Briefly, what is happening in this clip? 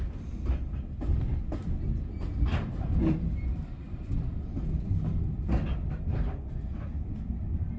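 Heritage railway passenger coach rolling along the track, heard from inside the carriage: a steady low rumble with scattered clicks and knocks from the wheels and rails.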